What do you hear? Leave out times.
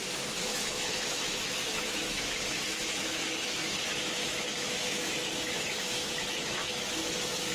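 Oil sizzling steadily under a large round pan full of pan-fried buns, an even hiss, with a steady hum underneath.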